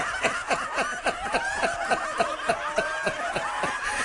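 Laughter from several people at once, a steady run of short falling 'ha' sounds overlapping one another.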